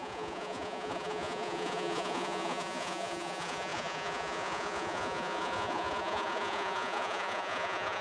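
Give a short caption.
Parade vehicles passing on a road.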